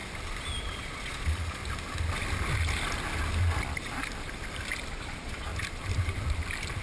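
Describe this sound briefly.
Kayak paddling on calm water: paddle blades dipping and splashing in an uneven rhythm, with low thumps scattered through.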